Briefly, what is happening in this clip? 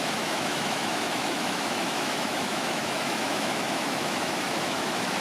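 Aare river water rushing over a weir: a steady, even rush of white water.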